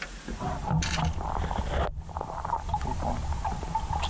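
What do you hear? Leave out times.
Muffled underwater camera audio.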